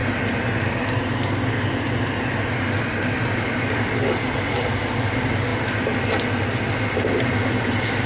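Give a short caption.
Eggs cooking in a pan on the stove: a steady hiss with a few light clicks.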